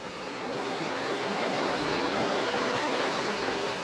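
Ocean surf: waves breaking on a beach, a steady rushing wash that swells up over the first second and then holds.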